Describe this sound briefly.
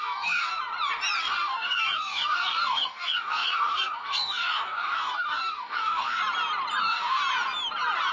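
A flock of black-headed gulls calling all at once: many short cries overlapping in a continuous clamour.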